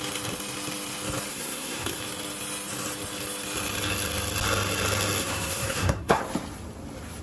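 A power tool running steadily, then a sharp knock about six seconds in, after which the tool noise is quieter.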